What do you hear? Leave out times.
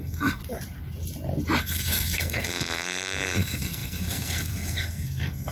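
Pug whining while it plays rough.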